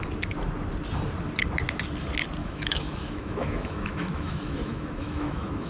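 A cat crunching dry kibble. The crunches are sharp and scattered, with the loudest a quick cluster of three about one and a half seconds in and another about a second later, and fainter chewing between them.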